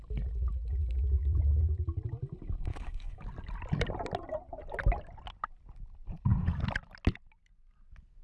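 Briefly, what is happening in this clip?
Water gurgling and rushing around an underwater camera as it moves, in two stretches of low rumbling with a quieter spell between, and a few sharp knocks.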